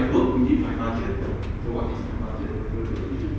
Calgary +15 Fourth & Fourth bridge
sound of the bridge on the +15 walkway Calgary